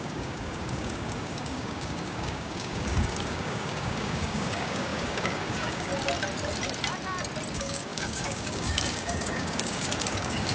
a stall with shoddy souvenirs set up on a beach. wooden and shell wind bells winging in the strong wind.